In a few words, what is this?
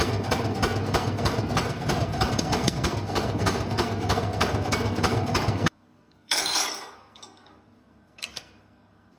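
power hammer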